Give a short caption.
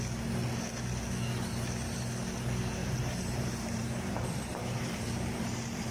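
Automatic girth welding machine running a submerged arc weld along a horizontal tank seam: a steady low hum with a constant high hiss.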